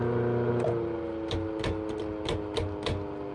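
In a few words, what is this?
coffee beans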